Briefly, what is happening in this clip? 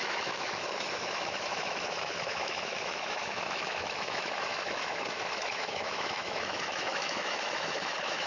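Water in a biofloc fish tank churning and splashing steadily at the surface, a continuous hissing rush.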